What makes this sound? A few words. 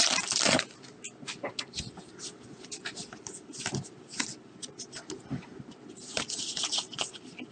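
plastic wrapper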